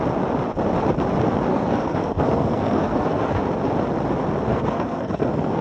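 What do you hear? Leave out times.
Steady rush of wind buffeting an action camera's microphone on a power catamaran running at about 35 mph, dipping briefly a few times.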